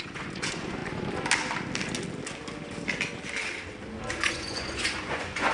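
Boots stepping and crunching on a debris-strewn floor in irregular footsteps, with a low steady tone underneath.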